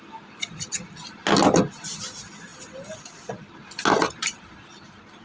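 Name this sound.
scissors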